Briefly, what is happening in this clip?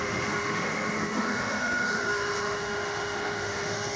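Canon 2206 photocopier running a copy job.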